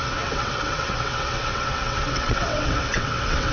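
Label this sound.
radio handling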